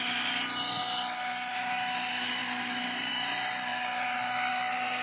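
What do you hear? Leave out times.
Nitro-powered 700-size RC helicopter's glow engine and rotor running at flight revs, a steady high-pitched whine over a buzzing engine tone.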